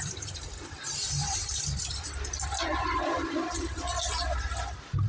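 Water pouring from a plastic watering can into the soil of potted plants, with faint handling rumble. A single thump comes near the end.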